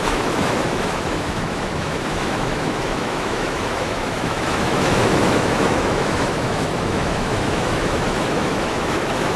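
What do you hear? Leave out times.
Ocean waves and surf: a steady, even rush of sea noise that swells gently now and then, with some wind.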